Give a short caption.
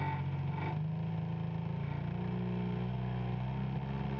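Desert Aircraft DA-100 twin-cylinder two-stroke petrol engine and propeller of a 40% scale RC Super Cub float plane running in flight, heard close up from on board.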